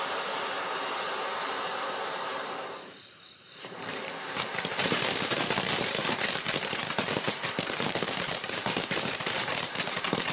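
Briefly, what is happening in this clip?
Ground fountain firework burning.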